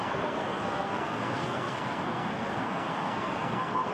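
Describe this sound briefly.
Airbus A320-214's CFM56 jet engines rumbling steadily through the landing rollout.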